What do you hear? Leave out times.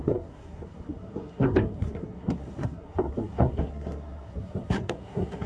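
Irregular scrapes and knocks of a hand spreader working thick roof tar over mesh seam tape on a metal roof, over a low rumble.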